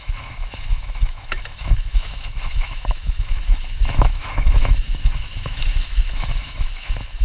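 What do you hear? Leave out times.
Mountain bike ridden fast over a trail covered in dry leaves: the tyres rush through the leaves and the bike rattles and knocks over bumps in an irregular patter, under a constant low rumble.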